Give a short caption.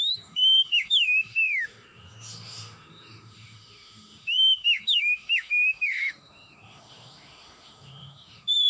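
Male oriental magpie-robin (kacer) singing.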